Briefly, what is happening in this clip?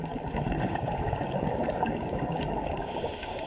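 Scuba breathing through a regulator, muffled by the underwater camera housing.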